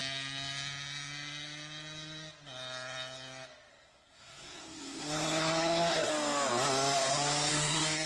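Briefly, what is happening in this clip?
Yamaha DT 125's two-stroke single-cylinder engine on a Giannelli exhaust, revving hard through the bends. Its pitch steps up and down with the throttle.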